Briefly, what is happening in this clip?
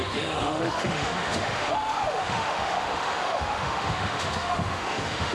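Basketball game on a hardwood court: a ball dribbling and sneakers squeaking, over a steady noise of a large arena crowd.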